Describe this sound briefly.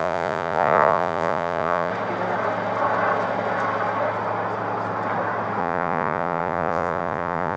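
Steady low hum of running vehicles under outdoor background noise, with faint, indistinct voices.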